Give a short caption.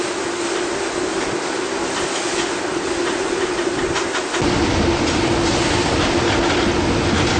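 Steady rush of wind and water at the bow of a large square-rigged sailing ship under way, over a constant low hum.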